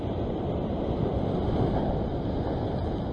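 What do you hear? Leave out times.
Sea surf washing over a rock ledge.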